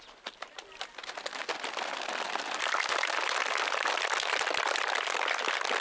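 A group of children clapping to imitate a rainstorm: scattered claps at first, building about halfway through into loud, dense clapping.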